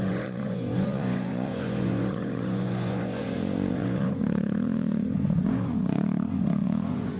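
Dirt bike engine revving, its pitch rising and falling again and again as the throttle is worked.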